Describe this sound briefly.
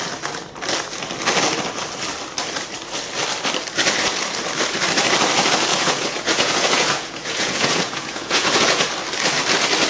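A brown paper bag being shaken hard with chopped okra and cornmeal inside, to coat the okra.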